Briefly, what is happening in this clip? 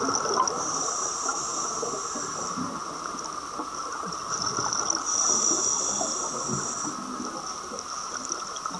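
Muffled underwater sound of a scuba diver's regulator.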